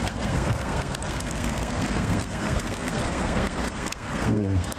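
Steady rushing noise of riding a bicycle through wet snowfall: wind buffeting the microphone with a low rumble, mixed with a hiss like falling rain, and a few short clicks.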